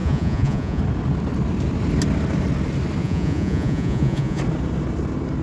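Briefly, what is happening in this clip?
Engine and road noise of a moving car heard from inside its cabin.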